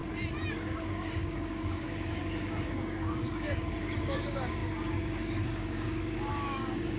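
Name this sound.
tractor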